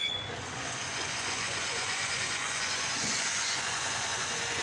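Steady road-traffic noise, an even rushing hiss that swells slightly about three seconds in.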